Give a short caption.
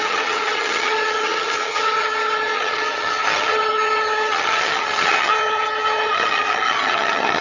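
Stadium crowd noise with many air horns blowing at once: overlapping steady horn blasts at different pitches, starting and stopping, some sagging in pitch as they die away.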